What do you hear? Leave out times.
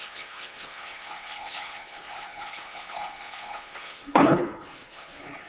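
Hand polishing of a sculpture's metal support rods: quick back-and-forth rubbing strokes with a strip of polishing material, in runs broken by short pauses.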